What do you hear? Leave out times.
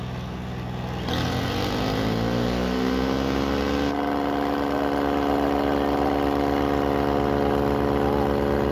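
Diesel tractor engine idling.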